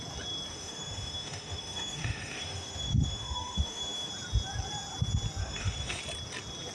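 A few soft, dull thumps as a camper shifts about and handles gear in a tent doorway. The loudest comes a little over two and a half seconds in and a few smaller ones follow, over a steady high-pitched hum in the background.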